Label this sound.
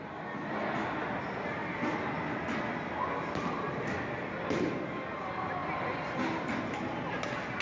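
baseball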